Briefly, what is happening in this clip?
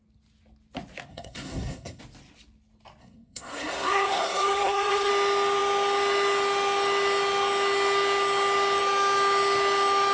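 Handheld heat gun switched on and blown over freshly poured epoxy resin coasters: a few knocks of handling.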